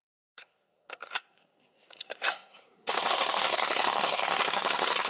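Army Armament G36 gas-blowback airsoft replica firing a long full-auto burst: a rapid, even rattle of shots and bolt cycling for about two and a half seconds that cuts off suddenly, emptying the rest of the magazine. A few separate clicks and knocks come before it.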